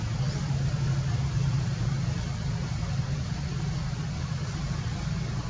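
A steady low hum, like an engine idling, that runs on unchanged.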